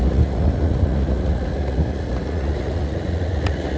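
Steady low rumble of a vehicle's engine and road noise heard from inside the moving vehicle, with one short click about three and a half seconds in.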